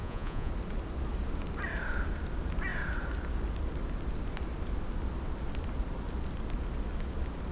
quiet winter forest ambience, crows